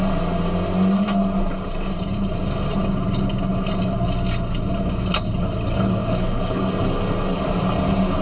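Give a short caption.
Seat León Supercopa race car's engine heard from inside the cabin at racing pace, its revs rising and falling over and over, with a few sharp clicks.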